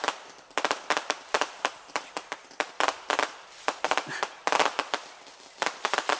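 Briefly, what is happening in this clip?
Fireworks going off in a rapid barrage.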